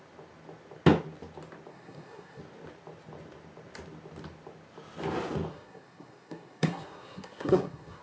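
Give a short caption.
AmazonBasics small hard plastic camera case being opened.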